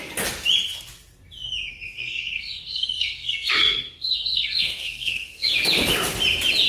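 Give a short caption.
Young chickens peeping: many quick, high chirps in a steady stream.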